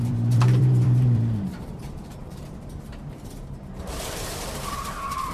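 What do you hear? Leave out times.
Sports car engine running close by at low revs, its pitch rising and dipping several times.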